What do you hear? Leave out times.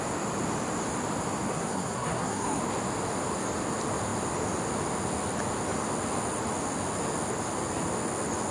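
Steady chorus of insects.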